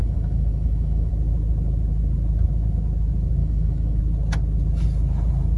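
Lexus IS F Sport's 2.0-litre turbocharged four-cylinder idling steadily in Park, a low rumble heard from inside the cabin. About four seconds in comes a single click from the drive-mode selector being turned.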